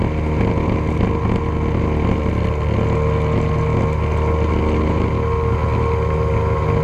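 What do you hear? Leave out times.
Three Evinrude 300 V6 two-stroke outboard motors running together steadily while towing a long line of water skiers, heard up close from the tow pylon.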